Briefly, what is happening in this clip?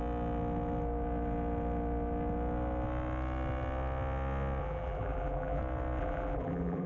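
2010 Yamaha YZF-R1's crossplane inline-four through a Yoshimura slip-on muffler, heard from on the bike while riding. A loud, continuous engine note climbs in pitch under throttle and dips sharply several times, at each roll-off or gear change.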